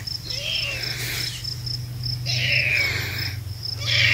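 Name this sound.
insect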